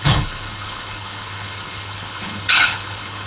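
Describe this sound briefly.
Samosas deep-frying in oil at medium heat: a steady sizzle.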